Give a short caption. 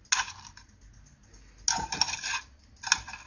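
Kitchenware clatter: utensils clinking and knocking against a ceramic bowl and a frying pan in scattered, irregular strikes.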